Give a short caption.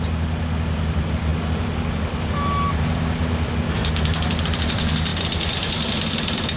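Nordco production spiker gauger's engine running steadily.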